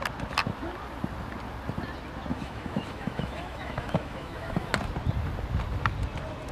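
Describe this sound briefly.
Hoofbeats of a horse cantering on a sand arena, under indistinct background voices, with a few sharp clicks standing out.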